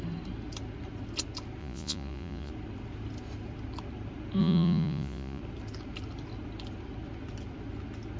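Eating crispy fried chicken: a few sharp crunches and mouth sounds over a steady low hum in the car cabin. About halfway through comes a short hummed "mmm" that falls in pitch.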